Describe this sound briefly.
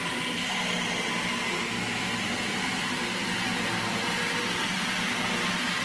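Electric model train running on a layout.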